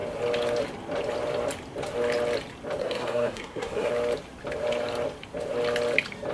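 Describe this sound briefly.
Electrolux LWI13 top-load washing machine agitating a load of towels in water.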